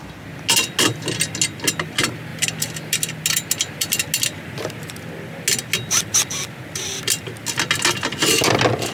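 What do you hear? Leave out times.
Scattered clinks and knocks of metal: aluminium truck-rack parts, bolts and fittings being handled and fitted together, with a few louder knocks.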